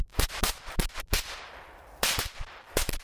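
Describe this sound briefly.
A bundle of small Maxim "Little Pirate" firecrackers going off.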